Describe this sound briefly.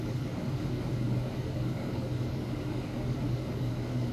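A steady low hum over a faint hiss, with a few faint ticks.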